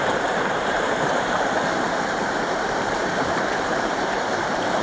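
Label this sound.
river rapids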